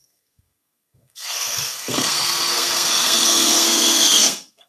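Cordless drill-driver driving a stainless steel screw into the wooden chair frame. It runs for about three seconds with a steady whine, gets a little louder near the end and cuts off suddenly as the screw seats.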